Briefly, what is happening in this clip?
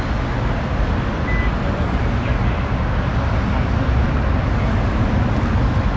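Airbus A319 jet engines at takeoff thrust as the airliner climbs away.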